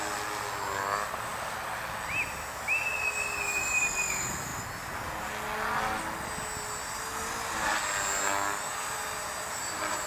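Electric 450-size RC helicopter flying aerobatic manoeuvres, its rotor and motor whine rising and falling in pitch several times as it swoops back and forth.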